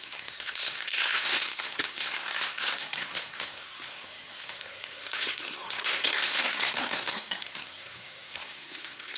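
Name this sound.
foil wrapper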